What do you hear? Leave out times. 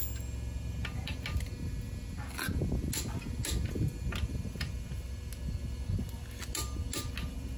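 Hand socket ratchet clicking as wheel bolts are run in on a car's front wheel: irregular runs of sharp clicks as the handle swings back and forth, over a low rumble.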